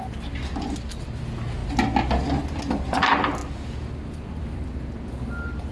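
Steady low rumble of site machinery, with a few loud clattering knocks about two to three seconds in. From about five and a half seconds a reversing alarm starts, steady single-tone beeps about half a second apart.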